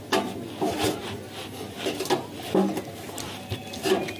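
Parts of a hand-pushed lime line-marking machine being handled: scattered knocks, clicks and rubbing as the drum, wheels and handle are moved and fitted, with one sharper knock a little past the middle.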